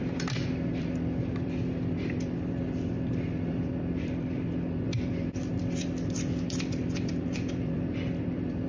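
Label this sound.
kitchen shears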